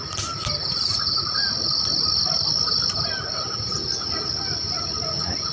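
Insects chirring in a steady high-pitched drone with a fast pulsing texture. A few sharp clicks come about half a second in, over low irregular rustling.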